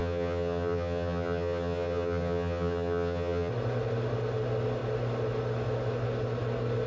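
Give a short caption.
A steady low hum with a fainter higher tone above it, unchanging throughout: background room noise. No strokes or scratches stand out above it.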